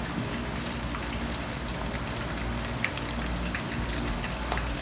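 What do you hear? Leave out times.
Breaded shrimp deep-frying in hot oil in a wok: a steady sizzle with scattered small pops and crackles.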